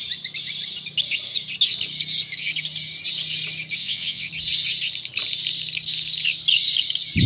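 Recorded swiftlet lure calls played together through a pair of square tweeter horns on a swiftlet-house sound player: an 'akau' chick-call track and a 'tarik senja' young-swiftlet call track. They make dense, high chirping and twittering in short phrases that repeat roughly every half second. A dull thump comes near the end.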